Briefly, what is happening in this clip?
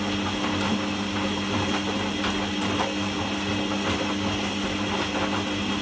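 Hoover Dynamic washing machine starting a rinse tumble: the drum motor starts and settles into a steady hum as the drum turns, with water sloshing and clothes tumbling in a very high rinse water level.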